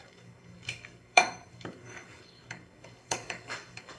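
A metal spoon knocking and scraping against a pot as stewed fish and vegetables are scooped out: scattered light clinks, the loudest about one and a half seconds in, with a quicker run of them near the end.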